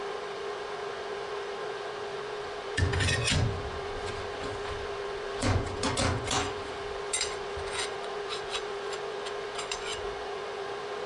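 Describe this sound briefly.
Metal test pieces handled on a steel welding table: sheet and bar stock clinking and clanking.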